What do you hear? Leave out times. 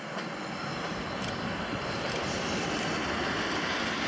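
Passenger trains running through a station.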